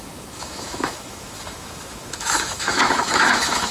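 Paper pages of a large picture book being turned and flipped, a crackly paper rustle starting about two seconds in.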